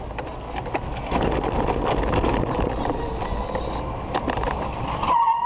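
Golf cart driving over pavement: tyres rolling with a steady rumble, the body rattling and knocking, and a thin steady whine underneath. Near the end a short wavering high note rises over it.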